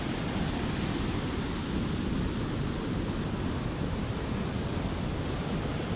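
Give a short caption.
Heavy ocean surf breaking and washing up a beach: a continuous rush of water that slowly swells and eases as the waves come in.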